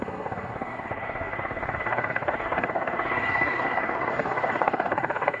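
Mi-8T helicopter's twin-turboshaft engines and main rotor during a landing approach: a fast, even beat of rotor blades with a steady high whine over it, growing a little louder about halfway through as it comes closer.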